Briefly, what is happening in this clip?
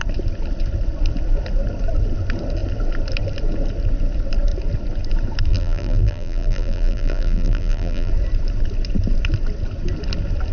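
Underwater ambient sound heard through a diver's camera.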